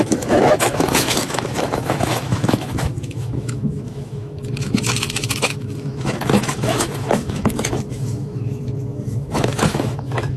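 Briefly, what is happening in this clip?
Small plastic bottles, caps and containers being handled and packed into a zippered toiletry bag: irregular clicks, taps and scrapes, with a faint steady low hum underneath.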